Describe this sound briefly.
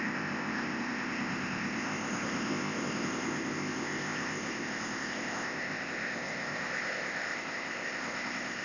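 Class 43 HST power car's Paxman VP185 diesel engine running, getting louder in steps as it powers up and the train pulls away.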